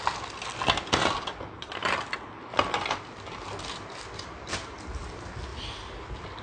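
Plastic packaging crinkling and small plastic toy pieces clicking and clattering as a toy playset is unpacked by hand, busiest in the first three seconds.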